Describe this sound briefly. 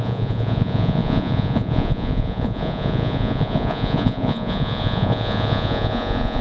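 BMW S54 3.2-litre straight-six in an E36 touring race car, heard from inside the cockpit at full throttle.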